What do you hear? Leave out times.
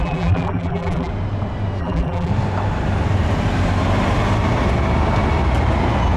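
City bus approaching along the busway.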